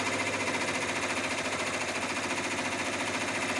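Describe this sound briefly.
Brother PR1055X ten-needle embroidery machine stitching out a design.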